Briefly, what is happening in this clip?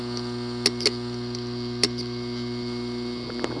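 Failing hard disk drive running with a steady hum.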